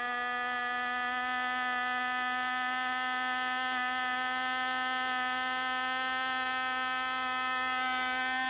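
RC model airplane engine running flat out at full throttle, a loud, steady, high-pitched buzz that holds one pitch.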